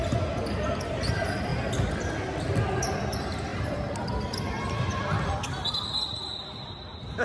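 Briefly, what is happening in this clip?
Basketball game in a large echoing gym: a basketball bouncing on the hardwood court amid a continuous din of players and spectators calling out.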